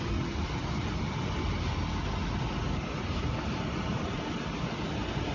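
Steady low rumbling outdoor noise with no distinct events, the kind picked up by a phone carried outdoors.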